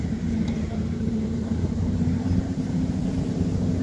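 A steady low motor hum holding one pitch, over a rough rumble of wind on the microphone.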